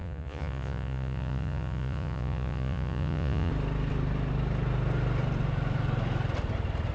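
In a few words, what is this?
motorcycle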